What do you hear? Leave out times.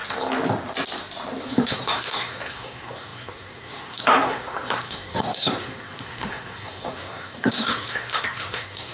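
Irregular rustling with light clicks and taps, from treats being handled and a small puppy moving about a plastic pet carrier on a wooden floor.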